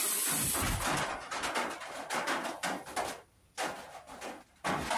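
Fiberglass mesh drywall tape rustling and scraping as it is laid and rubbed down by hand along a glued wooden bow stave. The first second holds a longer hiss, followed by a run of short rubbing strokes.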